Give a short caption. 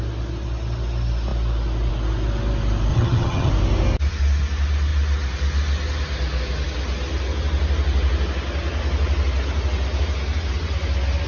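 Diesel engines of sugarcane-laden trucks running under load.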